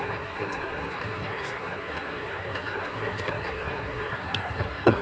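Two cats scuffling on a concrete floor: light scattered knocks and scrapes over a steady rumbling background noise, with one sharper knock about five seconds in.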